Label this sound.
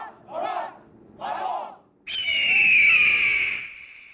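group chant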